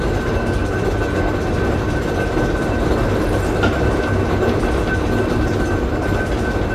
Funicular, Fribourg - Funicular in Fribourg: going down from the rear platform (opened)
Going down at the rear of the funicular of Fribourg, recording from the rear platform.
Recorded with a MS Setup Schoeps CCM41 + CCM8 in a Cinela Pianissimo Windscreen
on a Sound Devices 633
Recorded during the Belluard Festival in Fribourg
Fribourg, Switzerland, 29 June 2018